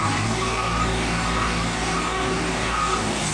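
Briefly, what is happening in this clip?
Freightliner M2 roll-off truck's Mercedes-Benz diesel engine running steadily.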